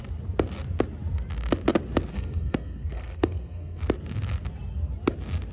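Fireworks display: a rapid, irregular run of sharp bangs from bursting aerial shells, about two a second and some in quick pairs, with patches of hiss and crackle between them over a steady low rumble.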